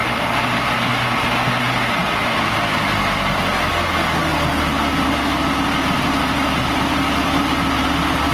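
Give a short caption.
1979 Johnson 100 hp two-stroke V4 outboard idling steadily.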